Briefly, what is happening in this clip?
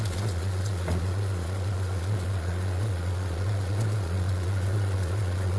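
Cauliflower zeppole, yeast-dough fritters, frying in a pan of hot seed oil: a steady sizzle and bubbling of the oil around the dough. Under it runs a steady low hum, louder than the sizzle.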